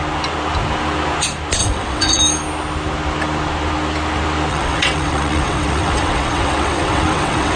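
A few sharp metallic clicks and one short ringing clink as the front disc brake pads and their caliper clips are worked by hand with a tool, trying to free pads that are hanging up in the clips. A steady low hum runs underneath.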